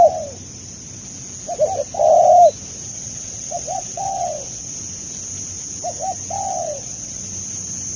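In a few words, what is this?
dove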